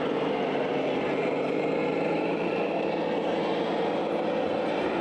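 A steady, unbroken engine-like running sound.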